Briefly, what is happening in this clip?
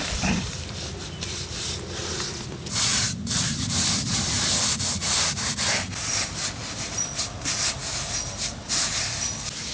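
Bare hand rubbing and smoothing wet mud plaster, a run of uneven scraping strokes.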